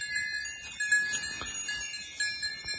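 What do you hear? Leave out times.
Several small bells on a grazing goat herd jingling and ringing without pause, many tones overlapping.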